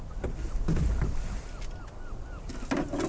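Knocks and bumps in a small open boat as a man works over the bow, one about half a second in and a cluster about two and a half seconds in, over a low rumble of wind and water. A faint squeak repeats about four times a second for a second or so.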